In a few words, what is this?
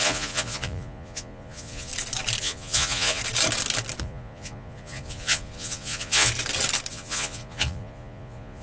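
card packs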